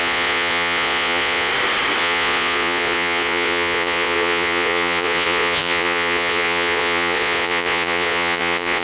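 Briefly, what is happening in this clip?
Old turret lathe running under power from a 2 horsepower Brook electric motor through a pulley and idler drive: a steady machine hum and whine.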